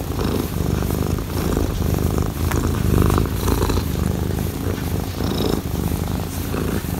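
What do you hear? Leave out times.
Tabby cat purring steadily up close, a low, even rumble: the contented purr of a cat being stroked under the chin.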